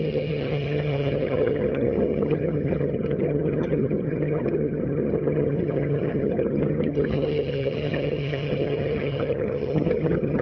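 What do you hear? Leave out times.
Underwater sound on a scuba dive: a steady low rumble of water and bubbles.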